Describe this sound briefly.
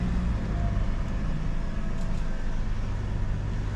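Car cabin noise while driving: steady low engine and road rumble.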